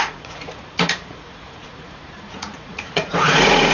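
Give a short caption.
Sewing machine stitching through cotton fabric, running in two stretches.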